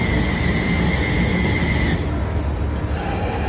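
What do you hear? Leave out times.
Bin-bag vending machine running its dispensing motor.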